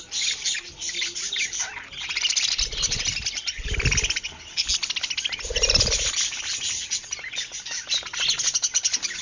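A flock of caged budgerigars chattering, with dense, continuous high chirps and squawks. Three brief low fluttering bursts of wings come through it, the loudest about five and a half seconds in.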